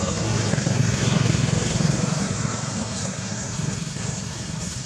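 A motor engine's steady low hum, growing louder over the first second and a half and then slowly fading.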